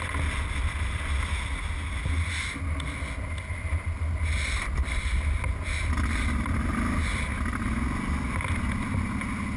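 ATV engine running as the quad rolls slowly over loose rock, with a steady low rumble; its engine note comes up about six seconds in. Two sharp knocks, a few seconds apart, stand out over it.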